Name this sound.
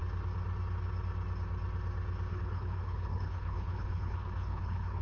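diesel engine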